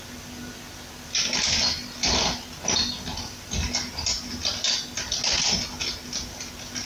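Colouring pens clicking and rattling against one another as a hand rummages through a pencil case: an irregular string of small clicks that starts about one and a half seconds in and dies away near the end.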